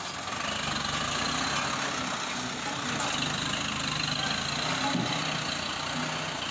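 Loaded light truck's diesel engine running steadily, a little louder from about half a second in.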